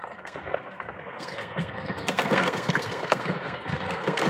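A small open utility vehicle driving off over a dirt track: a rumble of running and tyres on dirt, with irregular knocks and rattles. It gets louder about two seconds in as it picks up speed.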